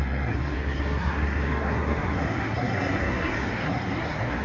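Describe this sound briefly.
City road traffic: a steady wash of passing cars, their low engine rumble swelling and fading as vehicles go by.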